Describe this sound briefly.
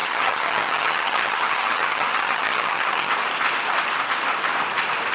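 Audience applauding: many hands clapping in a dense, steady patter that holds at an even level throughout.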